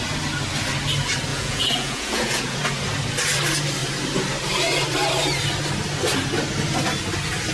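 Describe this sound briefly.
Electric drill driving screws into the steel ceiling frame in short runs.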